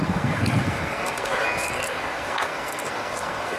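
Close handling noise on the microphone: rustling and fumbling, with a low rumble in the first second and a few sharp clicks scattered through.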